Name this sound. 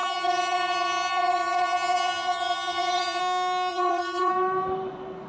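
train horn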